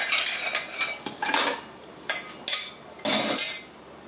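Ice cubes dropped by hand into a blender jar: a string of irregular clinks and clatters, with a quick cluster near the start and single knocks spread through the rest.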